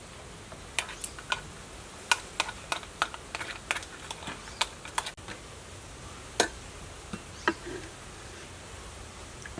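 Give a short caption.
Metal spoon clicking and scraping against the hard shell of a cooked mud crab as the meat is scooped out.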